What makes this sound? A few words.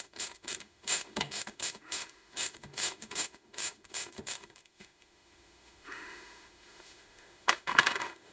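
ratchet wrench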